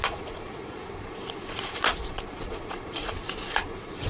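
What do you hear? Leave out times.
Rigid clear plastic packaging handled and prised open by hand, making sharp clicks and snaps at irregular intervals with some light rustling.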